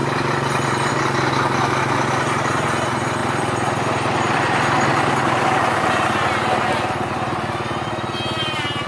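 Bus and lorry engines idling in a queue of stopped vehicles: a steady low hum under street noise, with voices coming in near the end.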